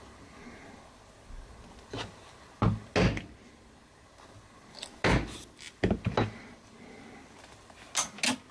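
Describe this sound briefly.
A mallet striking a 5 mm leather hole punch to cut holes through leather.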